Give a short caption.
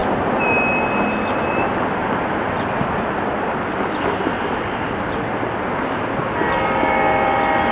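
Diesel freight train rolling past with a steady rumble.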